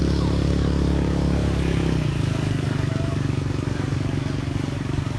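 An engine running steadily close by, with its pitch dropping slightly about two seconds in.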